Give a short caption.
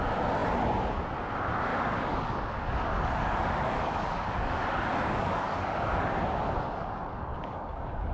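Wind rumbling on the microphone during a ride along a highway.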